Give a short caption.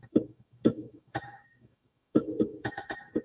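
Recorded hand drums playing the chiftetelli rhythm.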